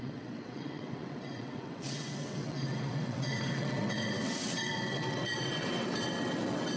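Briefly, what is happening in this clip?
Metra commuter train's stainless-steel passenger cars rolling into the station alongside the platform, wheels rumbling and squealing in several high steady tones.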